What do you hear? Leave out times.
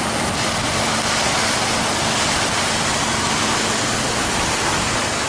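Motorboat underway: its wake churning and rushing, wind buffeting the microphone, and a steady low engine hum underneath.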